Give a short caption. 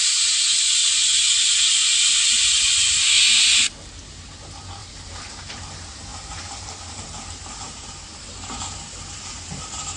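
Onions frying in oil in a nonstick pan on a gas stove, a steady hiss and sizzle.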